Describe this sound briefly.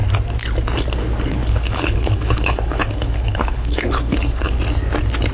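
Close-miked mouth sounds of eating soft bread: bites and chewing with irregular wet smacks and clicks, over a steady low hum.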